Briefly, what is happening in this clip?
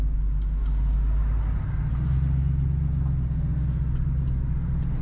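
The V8 engine of a 1968 Chevrolet Camaro SS running, heard from inside the cabin as the car pulls away and picks up speed.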